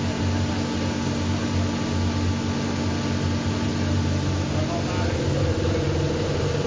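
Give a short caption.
Automated machining cell with a robotic loading arm running.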